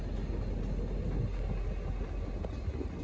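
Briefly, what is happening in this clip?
V/Line N class diesel-electric locomotive.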